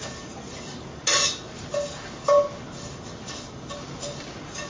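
A metal utensil clinking against a stainless steel frying pan. There is a sharp clink with a short metallic ring a little over a second in, a softer one, and another sharp clink about two and a half seconds in, then a few faint taps.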